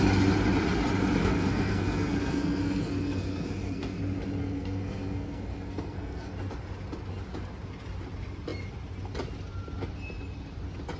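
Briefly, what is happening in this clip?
ALCO S2 diesel locomotive's turbocharged engine growing louder as the train approaches.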